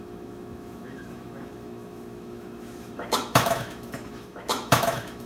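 A man retching loudly over a kitchen sink in two heaves, about three and four and a half seconds in, with liquid pouring from his mouth into the sink. The vomiting is faked: he is spewing out a mixed-up food concoction.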